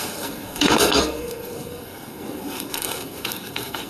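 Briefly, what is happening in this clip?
Hand-tool handling sounds as a bicycle bottom bracket facing tool is oiled and fitted into the frame's bottom bracket shell: scattered metallic clicks and taps.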